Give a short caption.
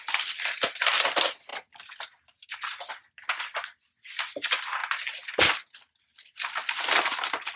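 A Priority Mail envelope being torn open and its paper contents crinkled and rustled by hand, in a series of bursts with short pauses.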